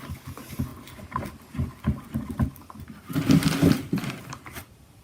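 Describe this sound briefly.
Hands kneading and squeezing wet, sticky slime, giving an irregular run of small squelches and pops.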